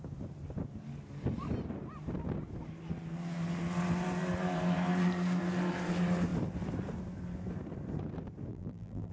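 Modstox stock car engine running hard as a car races past close by, rising to its loudest for a few seconds mid-way and then fading away. Wind buffets the microphone throughout.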